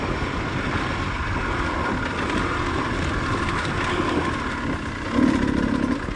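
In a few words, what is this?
dirt bike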